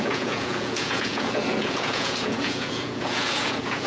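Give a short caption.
Rustling and scraping of a padded insulated carrying bag as a portable chest fridge is lowered and worked down into it, with small knocks of the fridge's plastic case against the bag and stand.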